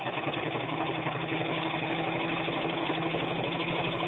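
New Home Type H friction-drive sewing machine running at full speed while stitching through thick heavy denim: a loud, rapid, even clatter of needle strokes over the motor's hum. It starts suddenly and cuts off near the end.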